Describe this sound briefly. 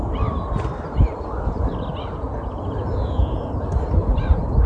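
Wild birds calling around a lake.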